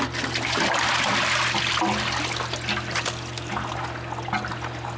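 Water spilling out of a pool pump's housing onto concrete as the motor is pulled away from the pump body, strongest about a second in and then thinning to a trickle, with a few sharp clicks from the parts being handled.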